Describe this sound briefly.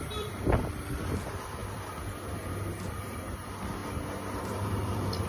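Raw potato fingers dropped by the handful into a kadai of hot oil, the oil sizzling and bubbling hard around them, over a steady low hum.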